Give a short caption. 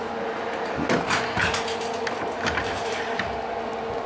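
Handling noise from a circular saw being fitted to a Kreg Accu-Cut sled on its aluminium guide track.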